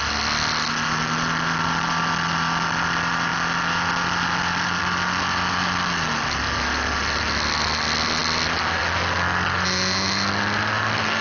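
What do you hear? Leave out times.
BMW R1200S's flat-twin boxer engine running hard on track, its pitch climbing under throttle and dropping suddenly a few times as the revs fall, under a steady rush of wind noise.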